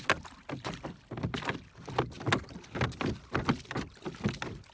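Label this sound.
rowboat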